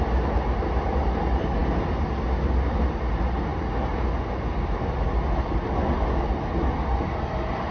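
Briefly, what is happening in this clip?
Interior running sound of a JR East E233-5000 series electric train: steady wheel-on-rail rumble at speed, easing slowly in level.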